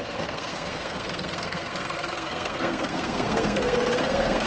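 John Deere 5075E tractor's diesel engine running, then revving up about three seconds in, its pitch rising and the sound growing louder.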